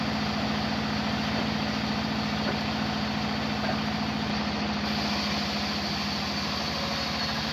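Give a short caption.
Large sawmill band saw running steadily, its blade cutting through a log, with a constant low hum.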